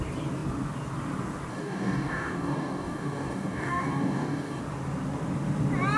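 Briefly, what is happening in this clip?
Cats yowling at each other in a threat standoff before a fight. A few faint short calls.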